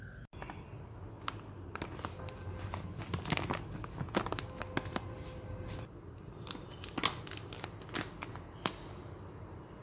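Kitchen handling noises while flour is added to a glass mixing bowl: an irregular run of light clicks and taps with crinkling, like a flour packet and utensils being handled, over a low steady hum.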